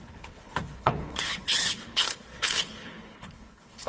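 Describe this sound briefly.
Cordless power tool running in the bolts that fasten a driveshaft U-joint to its yoke.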